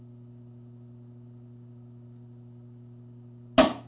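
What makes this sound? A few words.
capacitor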